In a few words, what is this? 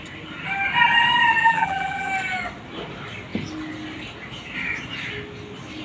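rooster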